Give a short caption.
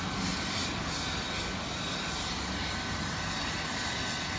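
Steady jet turbine noise on an airport ramp.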